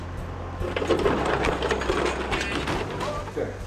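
A wooden shipping crate on a pallet scraping and rattling over rough pavement as it is pushed, a steady grinding clatter for about two seconds, over a low hum.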